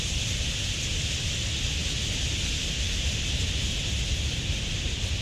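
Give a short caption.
A huge flock of wild budgerigars calling all at once: a dense, unbroken high chatter from thousands of birds.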